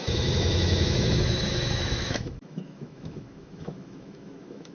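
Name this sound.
power drill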